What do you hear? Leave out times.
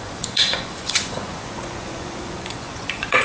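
Plastic cap twisted off a bottle of iced tea with a few sharp clicks.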